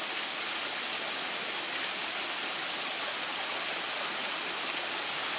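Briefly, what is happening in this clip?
Steady rush of running water from a shallow forest stream and the small travertine waterfall that feeds it.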